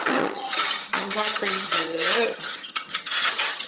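Clear plastic organizer drawers and a plastic tray of disposable lash wands being handled and shuffled on a cart: repeated light plastic clattering and knocking.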